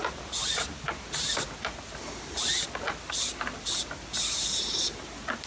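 Cord being drawn through a pineapple knot on a mandrel: a run of faint swishing rubs, about seven short pulls, with light clicks and taps between them.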